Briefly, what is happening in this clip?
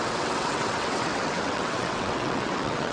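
Mountain trout stream rushing over rapids and boulders close by, a steady full rush of whitewater.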